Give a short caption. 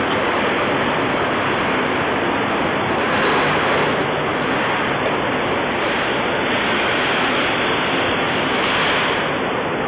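Steel section rolling mill machinery running.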